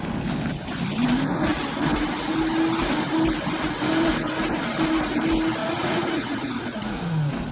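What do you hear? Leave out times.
Vitamix blender motor running, chopping fibrous pineapple rind, orange peel and vegetable scraps.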